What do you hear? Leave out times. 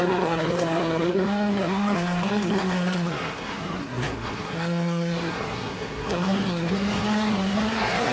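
Race car engine at high revs heard from inside the cabin, its pitch climbing and falling again and again as the driver lifts and shifts, with a few brief drops in revs and loudness.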